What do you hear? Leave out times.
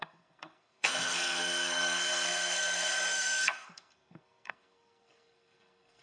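Power drill spinning out the small screws that hold together the plastic HVAC air distribution case: a brief burst.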